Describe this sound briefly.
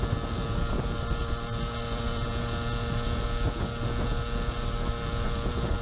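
Small 50cc two-stroke pocket bike engine on a motorized bicycle, running at a steady cruising speed with an even, unchanging pitch. Wind buffets the microphone underneath.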